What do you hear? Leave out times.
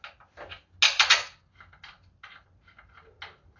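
Scattered clinks and knocks of metal parts and tools as a transmission is lined up against the bell housing and bolts are started.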